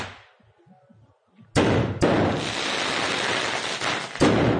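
Firecrackers going off. A volley dies away at the start, then after a short lull a sharp crack sets off a dense run of rapid bangs and crackle lasting about two and a half seconds, ending on another loud crack.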